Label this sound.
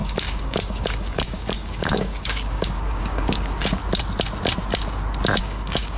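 nitro engine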